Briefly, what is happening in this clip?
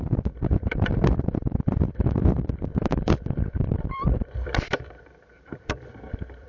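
Jolting rattles, knocks and rushing noise from a camera carried on a ride over a rough, grassy trail.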